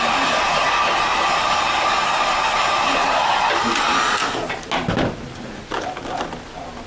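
Wagner heat gun blowing hot air with a steady rushing hiss and a faint whine, switched off about four seconds in. A few clicks and knocks follow as the shrink-wrapped plastic case is handled.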